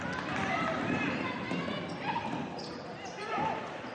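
Live court sound of a basketball game in a nearly empty arena: sneakers squeaking on the hardwood, players calling out and the ball bouncing.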